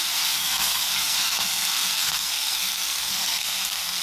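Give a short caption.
Sliced pork loin sizzling in a hot nonstick frying pan.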